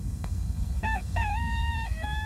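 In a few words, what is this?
rooster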